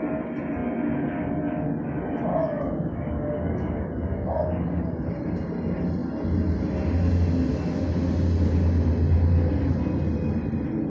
Cl. 53b Sur, Bogotá, Colombia - Interior apartamento bosa chicala
Recorded in the morning, with a cellphone in the interior of an apartment, everything seems in general as if you were on a fishbowl, something usual when you live on the first floor in the middle of other apartments. Still, you can hear the characteristic sound of airplanes, dogs, people, and cars.